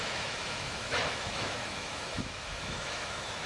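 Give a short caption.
An empty autorack freight train rolling away on the rails, its cars making a steady clatter that slowly fades.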